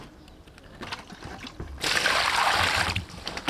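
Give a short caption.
Knife chopping on a wooden cutting board, irregular sharp taps.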